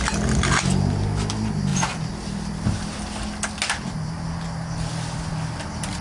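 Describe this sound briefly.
Scattered clinks, rattles and crunches of broken glass and strewn debris being handled and stepped on, in irregular clusters, with a low hum underneath.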